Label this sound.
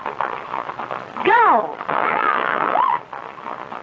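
horse hooves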